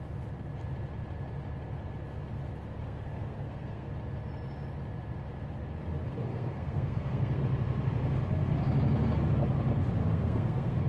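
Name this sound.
bus engine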